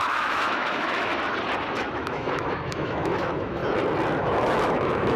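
Jet noise from a pair of U.S. Navy F/A-18 Hornets flying past: a loud, dense rushing sound with sharp crackles through the middle. It grows louder about four seconds in.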